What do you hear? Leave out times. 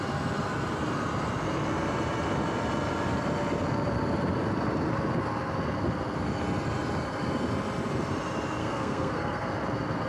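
Sur-Ron X electric dirt bike riding along: the motor and belt drive whine, the pitch slowly rising and falling with speed, over a steady rush of wind and tyre noise.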